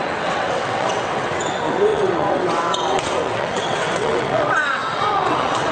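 Badminton doubles rally on a wooden sports-hall floor: sharp racket hits on the shuttlecock and short, high shoe squeaks, over steady hall noise with voices.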